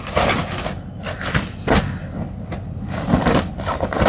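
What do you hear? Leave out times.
Folded cotton sarees being handled: cloth rustling and sliding as one is lifted off a sheet-covered table and another is laid down, with a few sharp clicks.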